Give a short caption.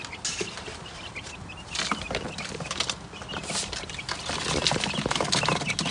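Young quail chicks cheeping faintly while they move and peck about a brooder, with irregular light taps and scratches on the paper towel and the plastic feeder.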